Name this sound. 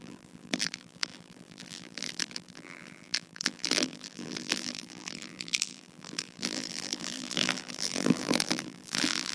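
packaging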